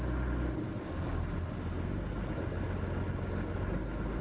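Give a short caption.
Small passenger ferry's engine running loud and steady while the boat approaches its landing pontoon.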